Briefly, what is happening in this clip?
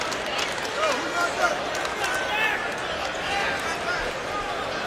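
Basketball arena crowd chattering and murmuring during a lull in play.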